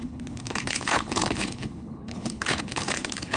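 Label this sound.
card pack wrapper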